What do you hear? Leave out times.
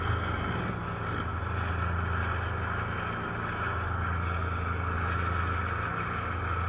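Small fishing boat's engine running steadily at an even speed, a constant hum with a steady whine above it.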